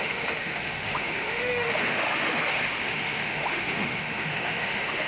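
Water sloshing and splashing as cattle and a man wade through a pool, with a sharp splash about a third of half a second in over a steady rush of water.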